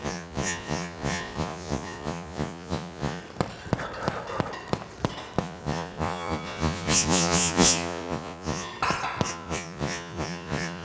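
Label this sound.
punching bag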